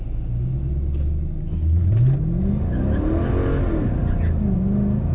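2016 Dodge Charger R/T's 5.7-litre Hemi V8 heard from inside the cabin, running steadily at low revs, then launched at full throttle about two seconds in for a 0–100 km/h run. The revs rise, and the pitch dips and climbs again as the 8-speed automatic changes gear in the second half.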